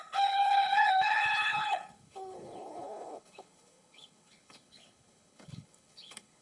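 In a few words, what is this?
rooster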